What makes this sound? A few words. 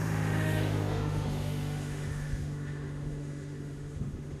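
engine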